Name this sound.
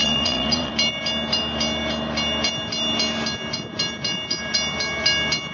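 train bell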